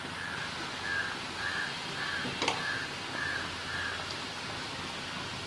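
Sugar syrup boiling in a nonstick pan, a faint steady hiss, with one sharp knock about two and a half seconds in as the peanut paste goes into the pan. A short high peep repeats about twice a second from an unseen source.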